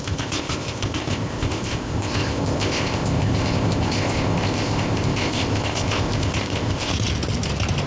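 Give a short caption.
Horse cantering on a wet, muddy arena, its hoofbeats coming as a run of dull, irregular knocks.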